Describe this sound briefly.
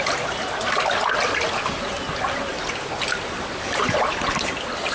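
Water trickling and splashing.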